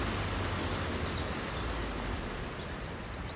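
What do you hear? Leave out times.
Land Rover Defender wading through deep floodwater, its tyres churning up a rushing, splashing wash of water, with a low rumble underneath. The rush swells as it passes close and fades as it drives away.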